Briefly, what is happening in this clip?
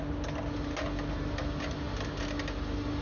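A small screwdriver prying at the plastic clips and inner panel of a microwave oven door, giving scattered sharp clicks and snaps at irregular intervals over a steady background hum.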